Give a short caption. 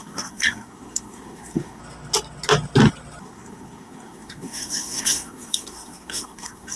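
Slime being squished and pulled in the hands, giving scattered sticky clicks and pops at irregular intervals.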